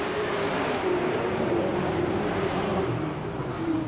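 A pack of dirt-track Sportsman stock cars racing at speed, many engines running hard together in a steady, dense blend, with one engine note sliding slowly lower.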